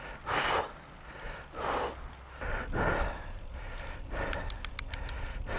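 A cyclist breathing hard, with heavy breaths about a second apart: he is catching his breath after a steep climb on his recumbent bike. A few short, faint clicks come just past the middle.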